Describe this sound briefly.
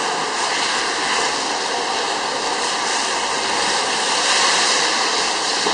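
Steady rushing background noise with no distinct sounds standing out.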